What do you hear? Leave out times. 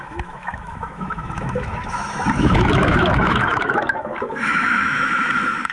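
Scuba regulator breathing heard underwater.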